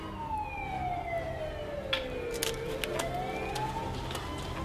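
Police siren wailing slowly, its pitch falling for about three seconds, rising again and starting to fall near the end, over a low steady drone. A few short sharp hits cut in during the second half.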